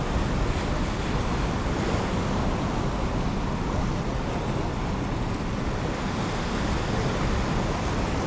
East Lighthouse, Battery Parade, Whitby, UK - east pier falling tide ...
east pier falling tide ... dpa 4060s clipped to bag to zoom h5 ...
England, United Kingdom